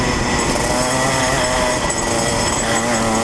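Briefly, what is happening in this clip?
Rotax Minimax 125cc single-cylinder two-stroke kart engine at racing speed, heard from on board.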